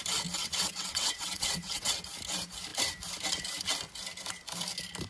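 Bow saw cutting through a dead log, steady back-and-forth strokes of the blade rasping through wood, about three strokes every two seconds. A louder click comes about three seconds in.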